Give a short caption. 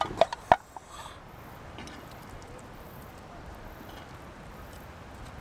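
Insects chirping in a faint, even high pulse over a steady outdoor hiss.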